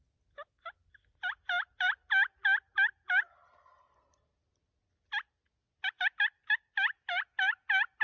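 Wild-turkey hen yelps sounded on a hunter's turkey call, loud and close: two soft notes, a run of about seven yelps, a single yelp, then a longer run of about a dozen, about three notes a second.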